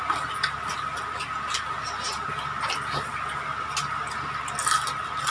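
Eating sounds: chewing and scattered small crackles and clicks as people tear and eat crispy fried chicken by hand, with a little cluster of crackles about four and a half seconds in. A steady high-pitched hum runs underneath.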